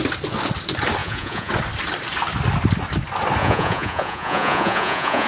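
Water splashing and a mass of small fish thrashing in a net hauled up against the side of a wooden boat, with many short slaps and knocks of fish hitting the deck. The splashing grows denser about three seconds in.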